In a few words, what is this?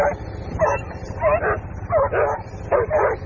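dog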